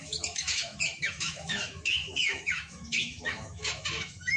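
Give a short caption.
Juvenile drongo singing: quick, dense runs of sharp chirps and gliding whistles.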